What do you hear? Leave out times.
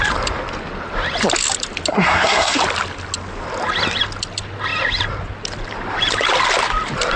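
Water sloshing and lapping in irregular surges, with short splashes.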